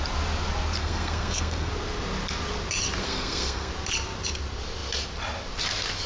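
Fork clicking and scraping against a plate as spicy instant noodles are stirred and picked up, a few sharp separate clinks, with wet eating noises near the end.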